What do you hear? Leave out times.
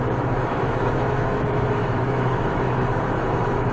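Kubota M7060 tractor's four-cylinder diesel engine running steadily under way, heard from inside the cab.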